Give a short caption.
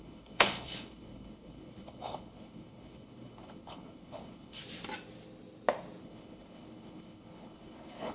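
Scattered light knocks and scrapes of a knife and fingers on a plastic cutting board as fat is trimmed from slices of smoked bacon.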